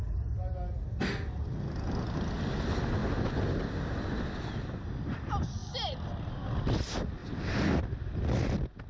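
Slingshot reverse-bungee ride launching, heard from the camera mounted on the capsule: a sharp clunk about one and a half seconds in, then loud rushing wind noise in surges as the capsule flies, with a rider's brief gasps or cries.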